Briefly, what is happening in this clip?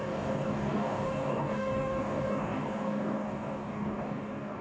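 Freight train approaching and passing.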